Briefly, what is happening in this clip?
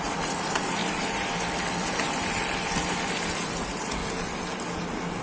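Thick curry sizzling and bubbling in a nonstick wok on an induction cooktop while a steel spoon stirs it.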